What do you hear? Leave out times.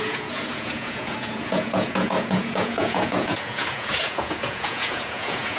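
Bursts of scraping and clinking from a steel trowel working adhesive mortar and knocking against the bucket, several separate bouts of rapid scrapes.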